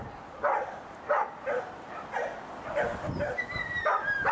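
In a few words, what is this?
dog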